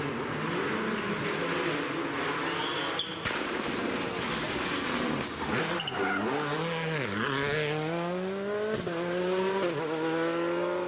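Rally car engine slowing into a hairpin, its pitch dropping, then accelerating hard away with the pitch climbing and two quick upshifts.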